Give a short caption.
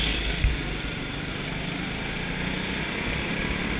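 Go-kart engine running steadily under way, with wind and rumble on a helmet-mounted camera.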